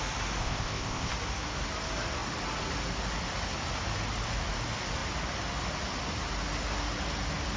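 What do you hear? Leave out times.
Steady hissing wash of outdoor city-square ambience with a low rumble beneath it and faint, distant voices.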